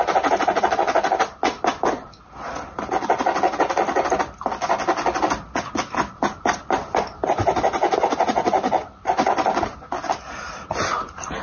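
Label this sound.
comb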